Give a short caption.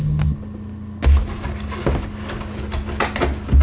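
Cardboard packaging and paper being handled at a table: rustling with about seven irregular soft knocks.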